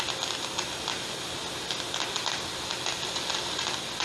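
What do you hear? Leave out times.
Hallicrafters SX-99 shortwave receiver hissing and crackling with irregular static as the dial is slowly tuned, over a low steady hum.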